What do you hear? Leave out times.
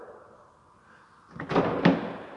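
Latches and hardware at the back of a pickup truck's bed clunking as the bed is opened.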